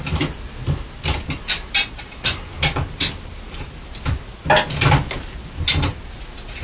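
Gas welding on a steel radiator pipe fitting: irregular sharp crackles and ticks, about a dozen scattered through, over a faint background.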